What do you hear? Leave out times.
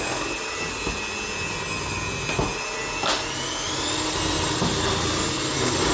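Electric mixer running steadily in a bowl of cake or cookie mixture.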